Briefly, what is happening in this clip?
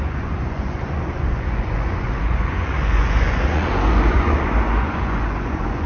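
Street traffic: vehicle engines and tyres rumbling continuously.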